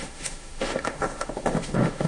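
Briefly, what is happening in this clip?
Small clicks and taps of insulated spade connectors on a jumper wire being pushed onto the metal terminals of two oval run capacitors.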